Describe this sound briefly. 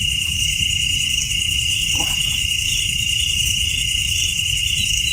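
Night chorus of crickets: a steady high trill with a faster, pulsing layer above it, over a low background rumble.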